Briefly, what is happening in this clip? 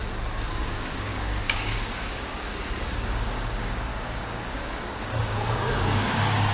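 Street traffic: a low, steady vehicle engine rumble.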